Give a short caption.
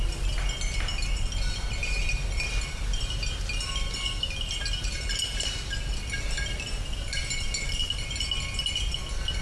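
Bells on grazing cattle clinking and tinkling irregularly as the cows move their heads, over a low steady rumble.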